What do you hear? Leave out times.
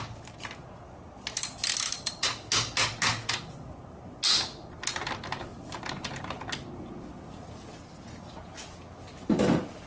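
Hand ratchet wrench clicking in short runs of quick, even clicks as a socket on an extension is swung back and forth to back out a fastener, with a few separate knocks of tools against metal.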